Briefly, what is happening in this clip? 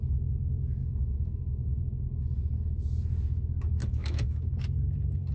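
Steady low rumble heard from inside a Lincoln Town Car's cabin.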